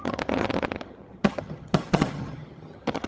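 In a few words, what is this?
fireworks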